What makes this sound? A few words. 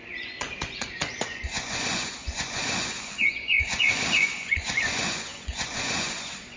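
sand scraping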